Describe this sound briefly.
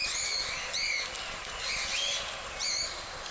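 Small birds chirping and tweeting in short, high calls, repeated over and over with brief gaps. A few soft, low rustling noises come in between.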